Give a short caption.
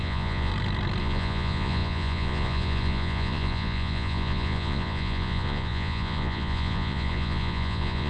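DT-75 crawler tractor's diesel engine running steadily under load as the tractor pushes snow with its front blade, heard close from the bonnet.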